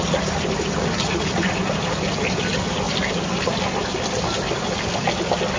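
A steady, even background hiss with faint scattered ticks, like trickling water.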